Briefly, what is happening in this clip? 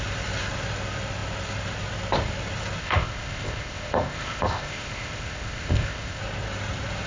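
Wooden spatula clacking and scraping against a metal wok while stir-frying chicken and vegetables, with about eight irregular knocks over a faint, steady sizzle.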